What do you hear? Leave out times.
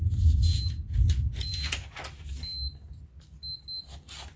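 Heat press timer beeping.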